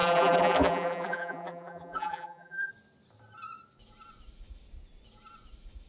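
A single rifle shot from an AR-style rifle fitted with a muzzle brake, its echo dying away over about two seconds.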